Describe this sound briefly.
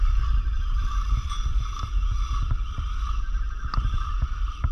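Fishing reel's drag whining steadily as a big fish pulls line off the spool under a heavy run, over wind and water noise.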